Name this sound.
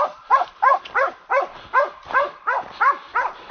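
dog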